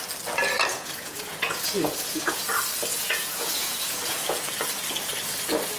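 Chopped bell peppers sizzling as they stir-fry in hot oil in a wok. A wooden spatula stirs them, scraping now and then against the pan.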